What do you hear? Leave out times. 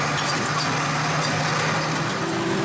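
Old school bus driving on a rough dirt road.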